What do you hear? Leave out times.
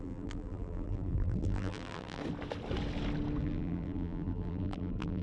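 A hooked striped bass thrashing and splashing at the surface beside the boat in two bursts, over a steady engine hum.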